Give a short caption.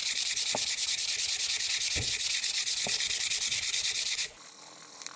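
Sandpaper rubbing on the steel head of a hatchet, hand sanding the flat sides to a shine.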